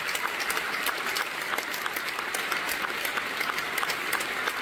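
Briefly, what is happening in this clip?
Theatre audience applauding: steady, dense clapping from many hands.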